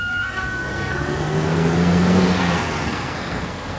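A car driving past on a street: its engine and tyre noise build to a peak about halfway through and then fade away.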